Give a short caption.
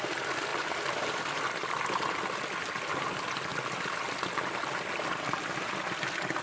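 Small stream pouring over a low rock step and splashing around hands groping in the water, a steady rush of running water.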